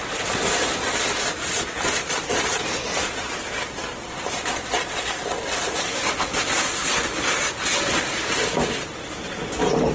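Paper towel rustling and rubbing as excess thread sealant is wiped off a freshly threaded fitting, with a few light handling knocks near the end.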